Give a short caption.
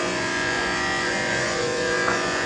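Electric dog grooming clippers run steadily, a constant buzzing hum, as they shave the hair on a dog's ear.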